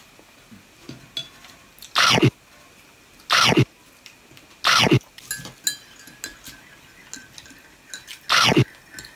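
Four loud, short animal calls at uneven gaps, each about a third of a second long and a second or more apart.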